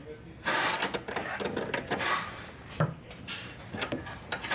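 Two 5/8-inch combination wrenches tightening a nylon-insert lock nut on a bolt: a series of short, irregular metallic scrapes and clicks as the wrench turns the nut in strokes.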